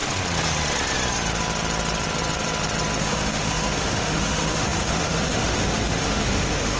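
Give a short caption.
Truck engine running as the truck drives through a parking structure.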